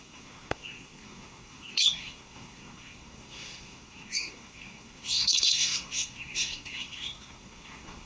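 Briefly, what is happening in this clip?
Peach-faced lovebird flock calling.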